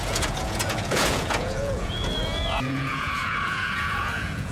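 Hydraulic lowrider hopping on its suspension: sharp bangs as the car drops and bounces, loudest about a second in, over a steady low rumble, with a shout from onlookers.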